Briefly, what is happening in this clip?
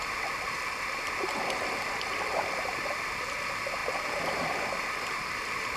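Underwater sound picked up by a camera filming below the surface.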